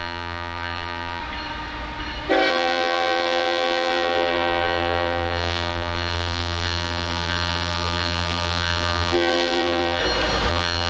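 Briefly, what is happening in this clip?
CSX freight train led by three GE diesel locomotives (ES44AC, CW44AC and C40-8) approaching and passing, its engines growing louder.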